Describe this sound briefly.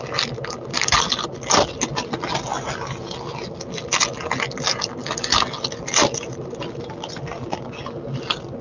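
Foil trading-card pack wrappers being torn open and crumpled by hand: irregular crackling and tearing rustles, with a couple of brief pauses.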